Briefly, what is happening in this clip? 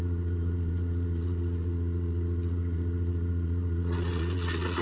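TIG welding arc hissing on a stainless steel pipe joint over a steady low machine hum.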